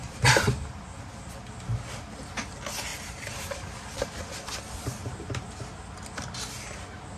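Pages of a paper coloring book being handled and turned: soft paper rustles and light taps, with one short, louder sound about half a second in.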